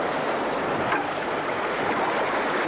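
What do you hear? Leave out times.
Steady rushing of wind and sea aboard a sailing yacht under way, with wind buffeting the microphone.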